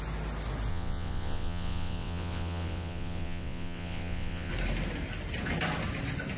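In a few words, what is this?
truck engine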